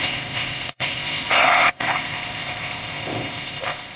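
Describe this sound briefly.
Mycoprotein pieces in a soy glaze stir-frying in a nonstick frying pan, sizzling steadily.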